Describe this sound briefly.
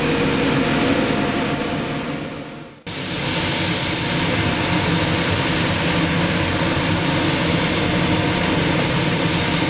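Scania P94G 310 street sweeper truck at work: its diesel engine and sweeping gear run steadily, with a hissy, high rushing over the engine note. The rotating side brush is sweeping sand off the road.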